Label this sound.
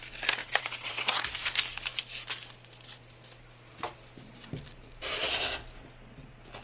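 rotary cutter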